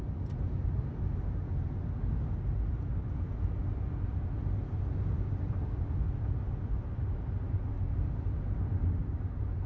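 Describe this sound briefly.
Steady road and engine rumble of a car driving on a freeway, heard from inside the car.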